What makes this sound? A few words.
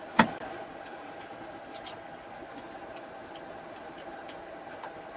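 room hum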